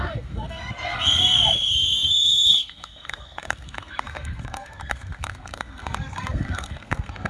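A referee's whistle blown in one long, shrill blast of about a second and a half, the loudest sound, blowing the play dead. Shouting voices come before it, and a run of light clicks and knocks with voices follows.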